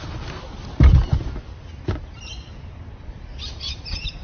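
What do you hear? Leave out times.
A removed folding rear seat from a Mercedes-Benz A160 being handled inside the car.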